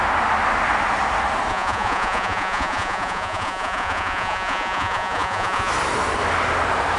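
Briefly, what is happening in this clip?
Airbus A330 jet engines at takeoff power as the airliner rolls down the runway and lifts off: a steady rushing jet noise.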